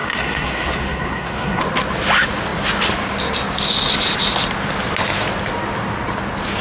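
A cat chewing dry kibble: quiet crunching and scratchy noises with a few sharp clicks, the loudest a single crisp click a little past the middle.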